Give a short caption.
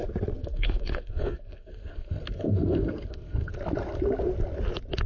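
Seawater sloshing and gurgling close to the microphone, with scattered knocks and clatter and a constant low rumble.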